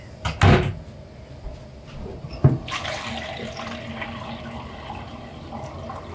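A sharp knock, then a kitchen tap turned on and running steadily from about two and a half seconds in, filling a vessel with water.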